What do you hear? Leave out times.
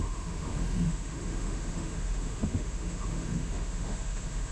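Car engine idling, a steady low hum heard from inside the cabin, while a diesel multiple-unit train passes close by.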